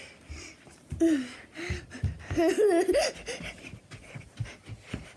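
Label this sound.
child voice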